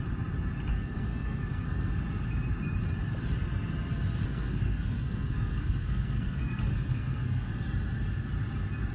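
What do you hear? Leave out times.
Car interior noise from a moving car.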